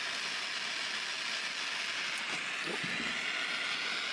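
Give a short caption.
Small handheld propane torch burning with a steady hiss as its flame heats heat-shrink tubing over a soldered wire splice.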